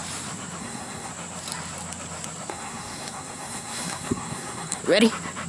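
A husky panting quietly and steadily, close up.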